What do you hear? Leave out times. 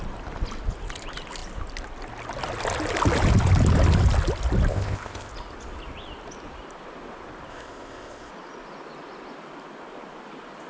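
Kayak paddle strokes, the blades dipping and splashing in the river water.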